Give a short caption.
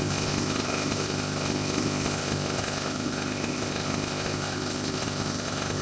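1981 Roper 22-inch push mower's single-cylinder Briggs & Stratton vertical-pull engine running steadily while the mower is pushed across the lawn cutting grass.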